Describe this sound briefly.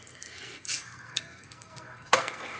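Hands peeling boiled crawfish: small cracks and clicks of shells breaking, with wet squishing.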